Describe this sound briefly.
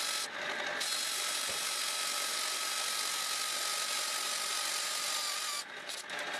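Cordless drill drilling into a small brass fitting held in a lathe chuck, the motor whining steadily under the cutting noise.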